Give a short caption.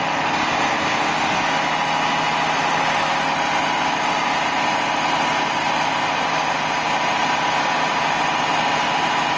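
International DT466 7.6-litre inline-six turbo diesel idling steadily, with a steady high whine running over it.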